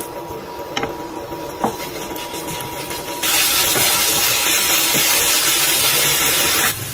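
Wooden spatula knocking and scraping against a frying pan as raw chicken pieces are stirred, a few separate knocks. About halfway a sizzling hiss starts, runs for roughly three seconds and cuts off suddenly.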